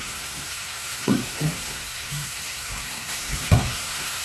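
Fish fillets sizzling in an electric skillet, a steady hiss, with a few short knocks and scrapes of a spatula against the pan as the fillets are turned, the loudest about three and a half seconds in.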